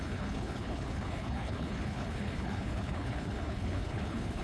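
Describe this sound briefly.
Steady low background noise of a Boeing 747 flight deck on the ground, unchanging throughout.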